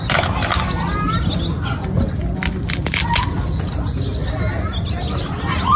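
Cooked mud crab shell being cracked and pulled apart by hand: two sharp cracks near the start, then a quick cluster of snaps around three seconds in, the last one the loudest. Birds chirp faintly in the background.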